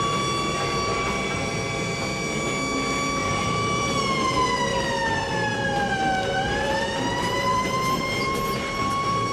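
Emergency-vehicle siren sounding a steady high tone. About halfway through it slides down in pitch for two seconds, then climbs back to the same note, over a steady rumble of noise.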